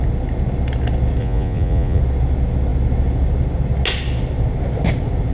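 Hand wrench working on the bolts of a tractor's cast-iron brake cover: a few light metallic clicks, then one sharp clink of steel on metal about two-thirds through and a smaller one a second later, over a steady low hum.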